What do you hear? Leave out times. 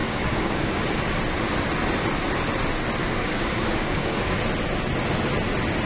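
Steady cabin noise of a bus travelling at speed: tyre and road noise, engine and rushing air blended into an even rumble that holds without change.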